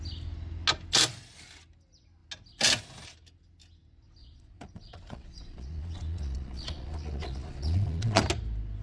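Cordless electric ratchet spinning in two short bursts, about a second and a half apart, backing out the engine-cover fasteners. After them come clicks and handling knocks, with a heavier clunk near the end as the tool goes down on the plastic engine cover, all over a steady low hum.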